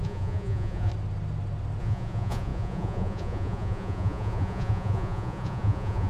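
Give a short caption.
Sports car engine idling with a steady low rumble, stopped at the curb.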